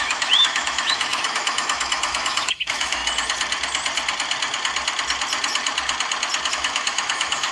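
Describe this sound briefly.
Small electric motor of a miniature model tractor running steadily with a rapid, even rattle, driving a toy water pump through a rubber belt.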